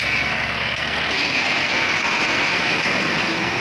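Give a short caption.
Road traffic going past: cars and a small pickup truck driving by.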